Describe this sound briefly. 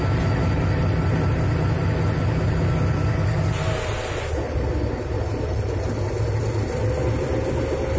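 Narrow-gauge diesel locomotive engine running steadily close by, with a deep, even rumble as the train moves.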